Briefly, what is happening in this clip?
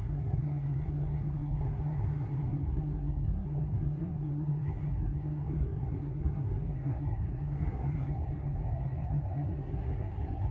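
Dubai Metro Red Line driverless train running at speed on elevated track, heard from inside the carriage: a steady rumble of wheels on rail, with a faint whine that slowly drifts in pitch.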